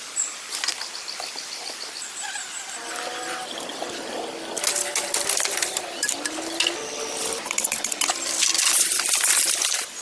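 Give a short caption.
Bamboo poles and branches knocking, creaking and snapping as they are handled, with leaves rustling.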